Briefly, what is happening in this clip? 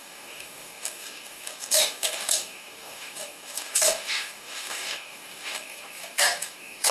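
Metal slotted spoon knocking and scraping against stainless steel pot and bowl.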